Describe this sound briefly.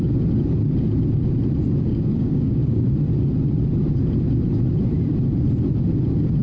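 Steady, low cabin noise of an airliner climbing after takeoff: engine and airflow noise heard from inside the passenger cabin.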